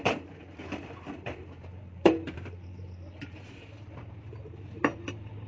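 Aluminium kadai set down on a gas burner's pan supports with two quick metal clanks, then a metal ladle clinking against the pan, once loudly about one and a half seconds in and twice more near the end, over a low steady hum.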